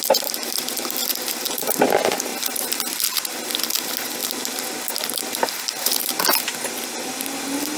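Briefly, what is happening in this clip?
Origami paper rustling and crackling in many short, irregular crinkles as hands fold and crease it.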